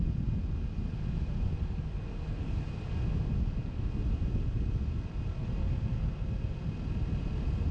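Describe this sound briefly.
Motorcycle cruising at a steady speed, its engine running evenly beneath a heavy rush of wind on the microphone.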